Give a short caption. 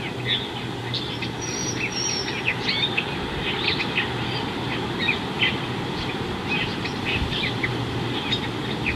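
Many small birds chirping and calling, a dense run of short high calls that overlap and never stop.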